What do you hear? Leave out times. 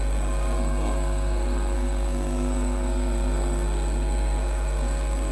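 Steady electrical hum from the audio system: a low drone with a stack of steady tones above it, unchanging throughout. Only a few faint traces of a voice come through in the first part, and the lecturer's speech is otherwise lost under the hum.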